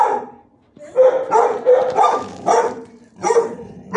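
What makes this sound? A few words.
dog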